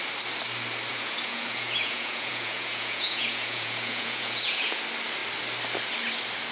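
Outdoor ambience: a steady background hiss with short, high bird chirps scattered through it every second or so, and a faint low hum that comes and goes.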